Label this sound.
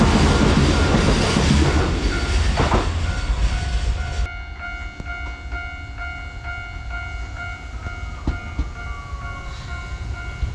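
train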